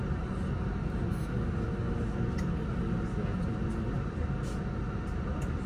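Steady low rumble inside a city bus, its engine running, with a few faint clicks and rattles.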